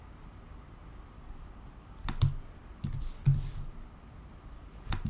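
Several scattered clicks of a computer mouse and keyboard, starting a little over one and a half seconds in, some in quick pairs, over faint room tone.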